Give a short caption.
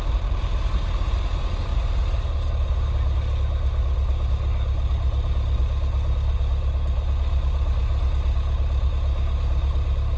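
Cessna 172's piston engine idling steadily, heard from inside the cockpit.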